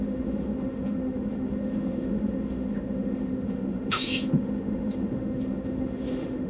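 A single short slurp through a wide boba straw, sipping milk tea, about halfway through. Under it is a faint steady hum.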